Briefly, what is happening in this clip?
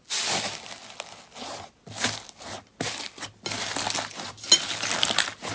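Slime being squeezed, kneaded and stretched by hand in a glass bowl: irregular wet squelches, clicks and small pops.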